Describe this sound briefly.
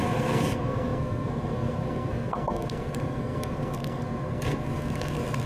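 Molten gold in a furnace crucible.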